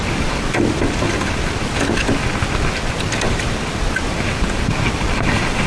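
Irregular sharp clicks and taps from handling fishing tackle in a small boat, about seven in all, the loudest about a second in and near the end, over a steady background hiss.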